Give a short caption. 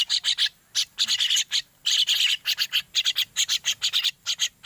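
Young crested mynas giving loud begging calls, repeated in short bursts one after another with only brief pauses.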